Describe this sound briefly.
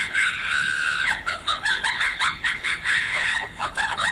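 A person's high-pitched laughing and shrieking, loud and choppy.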